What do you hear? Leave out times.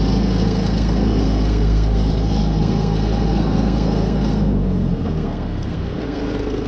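Tractor engine running steadily while towing a New Holland 273 square baler.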